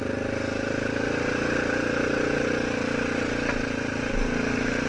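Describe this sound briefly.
Off-road vehicle engine running steadily as it rides a rough dirt trail.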